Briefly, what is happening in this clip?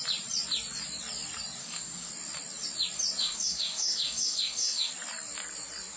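A songbird singing repeated bouts of quick, high, falling chirps, about six bouts with short pauses between, over a steady high-pitched whine.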